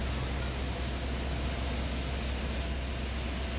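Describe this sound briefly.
Steady airport ramp noise beside a parked airliner: a high, even turbine whine over a heavy low rumble.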